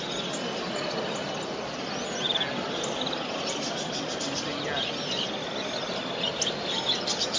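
Many small caged songbirds chirping and twittering, with a few quick trills and a cluster of sharp chirps near the end, over a steady background din.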